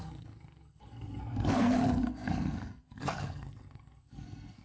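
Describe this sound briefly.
Lion roaring.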